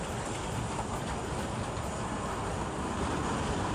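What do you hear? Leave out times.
Kurobe Gorge Railway narrow-gauge trolley train heard from its open-sided passenger car: a steady rumble and clatter of the wheels on the rails.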